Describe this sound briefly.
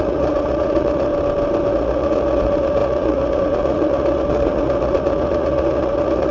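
Motorcycle engine running at a steady cruise, a constant drone that holds almost the same pitch throughout, with a fainter higher tone above it.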